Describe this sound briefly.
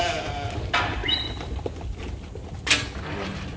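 Sheep bleating, several calls one after another.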